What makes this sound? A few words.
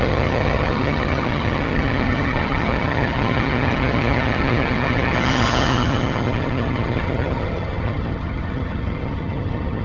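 truck engine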